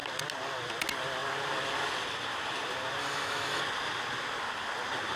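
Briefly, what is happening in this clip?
Dirt bike engine running on a trail ride under heavy wind rush on the microphone.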